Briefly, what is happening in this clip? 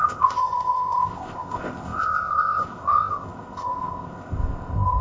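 A man whistling a short, casual tune.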